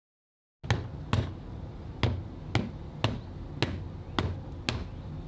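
A run of sharp knocks, about two a second, starting about a second in after dead silence.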